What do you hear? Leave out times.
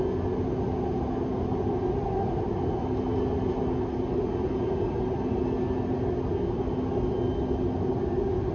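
Dubai Metro train running steadily between stations, heard from inside the carriage: a continuous rumble of wheels on rails with a steady low hum.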